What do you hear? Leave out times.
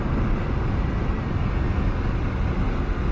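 Honda Africa Twin motorcycle under way, its parallel-twin engine running steadily with road and wind noise.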